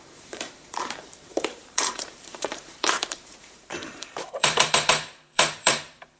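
Footsteps on a stone alley, then two quick bursts of sharp knocking with a metallic ring on a metal gate, the first a run of about five knocks and the second of about three.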